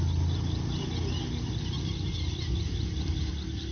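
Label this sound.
diesel locomotive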